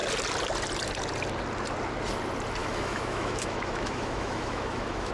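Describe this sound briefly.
Steady rushing of a river's strong current flowing past a rocky bank.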